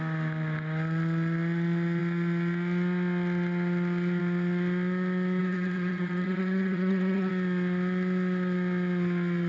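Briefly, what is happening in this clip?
RC airplane's motor and propeller running at close range from the onboard camera.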